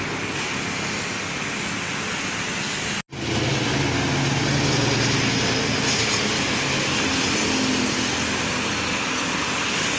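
Road traffic with tyre and engine noise; the sound drops out for an instant about three and a half seconds in. After that, a diesel tractor-trailer hauling a shipping container passes close, its engine note louder for the next few seconds over the traffic.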